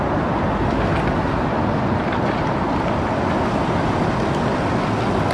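Steady, even rumbling noise of a vehicle outdoors, with a few faint clicks.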